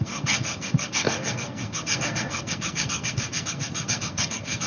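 Small file rasping on thin laser-cut wood in quick, even strokes, clearing the leftover cutting tabs from the window openings of a model boat's wheelhouse. Faint.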